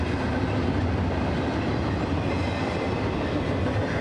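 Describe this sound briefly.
Double-stack intermodal well cars rolling past at speed, their steel wheels running steadily on the rails.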